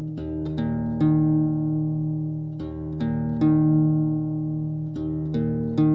kasinsky 'Hai chiuso la porta della cucina?' - kasinsky "Hai chiuso la porta della cucina?